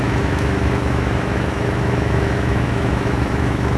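An engine idling steadily at an even pitch, with a light hiss behind it.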